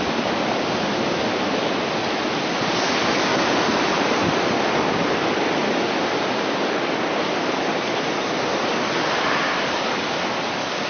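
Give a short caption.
Sea surf washing onto a beach, mixed with wind blowing across the microphone; a steady rush with a few soft swells that rise and fade.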